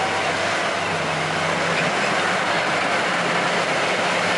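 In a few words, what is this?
bulldozer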